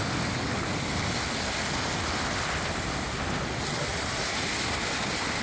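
Small waves washing up and running back over a sandy beach, with wind buffeting the microphone in a steady low rumble.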